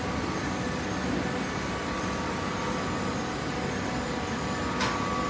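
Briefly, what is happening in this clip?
TCM horizontal hydraulic baler running: a steady drone from the machine, broken by a few sharp metallic clanks. A thin steady whine comes in briefly.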